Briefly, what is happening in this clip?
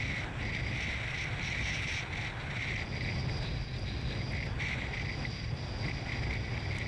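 Jet ski running flat out across open water: a steady engine drone under rushing water from the wake and wind buffeting the microphone, with a brighter hiss that comes and goes.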